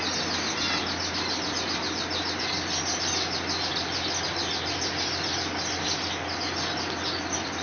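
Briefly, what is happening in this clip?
A crowd of aviary finches, Gouldian finches among them, chirping continuously with quick, high calls over the steady rush of air from a pedestal fan.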